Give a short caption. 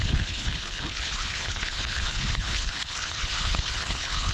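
Pheasant breasts with onions and peppers sizzling in a cast-iron skillet over a wood fire.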